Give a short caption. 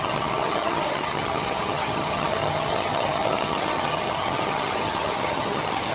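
Solar-powered multi-spindle charkha running: a steady whir of its motor and spinning spindles, with a faint steady hum on top.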